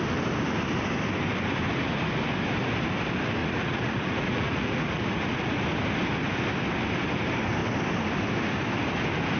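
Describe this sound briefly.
Muddy floodwater rushing and churning in a swollen river, a steady loud roar of water.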